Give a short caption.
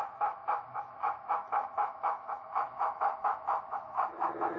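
Chuffing of an O gauge model steam locomotive pulling away.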